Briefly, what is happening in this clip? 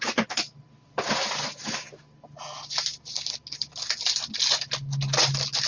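Foil trading-card pack wrappers crinkling and being torn open, in quick irregular bursts of crackle, as the cards inside are pulled out and handled.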